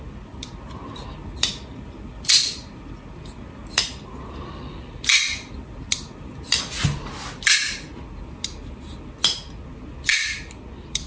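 Spyderco Slysz Bowie folding knife with titanium scales being flicked open and closed again and again. It makes sharp metallic snaps as the blade swings out and locks, several with a short ring, and softer clicks as it is closed. There are about a dozen clicks at uneven intervals.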